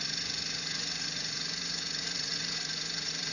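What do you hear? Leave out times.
Small alpha-type Stirling hot-air engine model running steadily, heated by a spirit-lamp flame: a continuous mechanical running sound from its pistons and flywheel.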